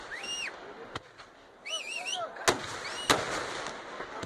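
Daytime festival fireworks: aerial shells bursting in sharp bangs, one fainter bang about half a second in, then three loud ones in the second half. People shout between the bangs.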